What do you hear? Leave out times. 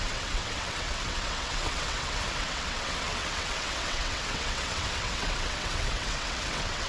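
Steady hiss of rushing river water flowing toward a waterfall.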